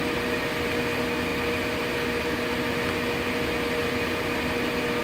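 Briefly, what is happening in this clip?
Steady room hum: an even hiss under a constant electrical tone, unchanging throughout.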